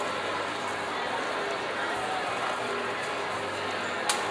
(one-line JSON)
{"title": "Aarau, Kirchplatz, Maienzug Schweiz - Maienzug Churchbells", "date": "2016-07-01 09:00:00", "description": "After the Maienzug the bells of the church are tolling for a long time.", "latitude": "47.39", "longitude": "8.04", "altitude": "381", "timezone": "Europe/Zurich"}